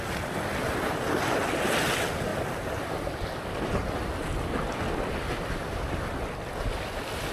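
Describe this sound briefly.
Sea waves washing against a rocky shore, with wind buffeting the microphone.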